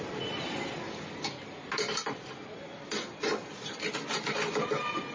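Steel spanner working the bolts on a car radiator's metal frame: scraping with irregular metallic clinks, some ringing briefly, coming thicker in the second half.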